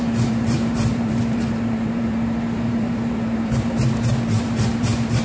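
Raw squash being grated on a stainless steel box grater: rasping strokes about three or four a second, stopping for about two seconds in the middle and then going on again. A steady low hum runs underneath.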